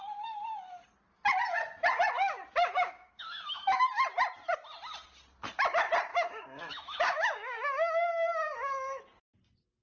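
Siberian husky barking and yowling, a run of short yips and bending, wavering calls that ends in a longer drawn-out howl near the end.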